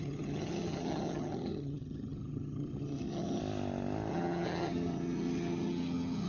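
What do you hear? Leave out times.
Motocross dirt bike engines revving hard and easing off, their pitch rising and falling as the bikes ride the track and take jumps.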